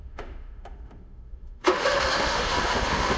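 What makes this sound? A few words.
engine starter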